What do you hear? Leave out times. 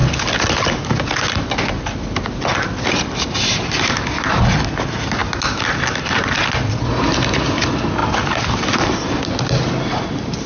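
Prop paper banknotes and envelopes being handled while stuffing cash into budget envelopes.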